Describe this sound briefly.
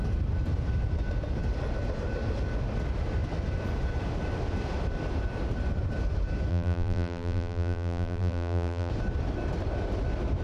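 Autorack freight cars rolling past close by: a steady deep rumble of the cars, with the clatter of steel wheels on the rails.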